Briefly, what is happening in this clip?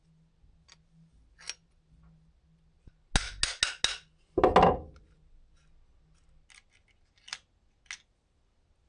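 Small metal gearbox parts (ball bearings, a cast housing and a shaft) clinking and knocking as they are handled and set down on a wooden workbench. The clicks are scattered and irregular.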